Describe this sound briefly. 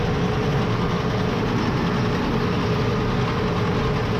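Case IH Farmall 95C tractor's diesel engine running steadily under load while driving a New Holland round baler through the PTO, heard from inside the cab, with a constant whine from the driveline.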